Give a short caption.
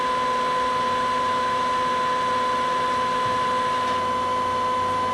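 Star SV-32 CNC Swiss-type lathe running: a steady machine hum with a constant high whine.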